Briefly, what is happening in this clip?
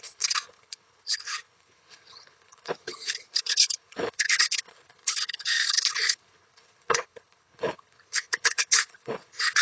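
Paring knife faintly scraping and shaving the skin off a raw carrot in short, irregular strokes.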